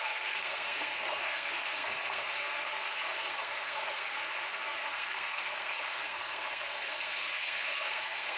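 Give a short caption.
Chicken pieces sizzling steadily in hot oil in a metal kadai as they start to fry lightly, with a few sharp clinks of a metal spatula against the pan as they are stirred.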